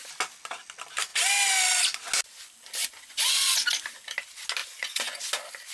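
Cordless drill motor whining in two short runs, about a second and then half a second long, as it works against a wooden board. Sharp knocks and handling clatter of tools and wood come between the runs.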